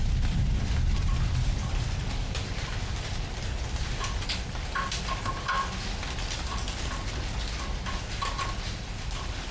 Berlin Bürknerstr., backyard window - distant thunder, light rain
distant thunder and light rain on a warm late summer night
(SD702, MKH802)